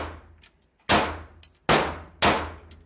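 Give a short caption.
FN 509 9mm pistol fired repeatedly, about forty shots. Some come singly and some in quick pairs and strings, each shot echoing off the walls of an indoor range.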